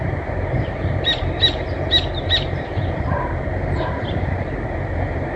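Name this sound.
bird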